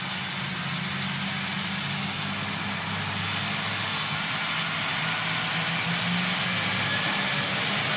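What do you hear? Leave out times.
Distant sugarcane harvesting machinery running.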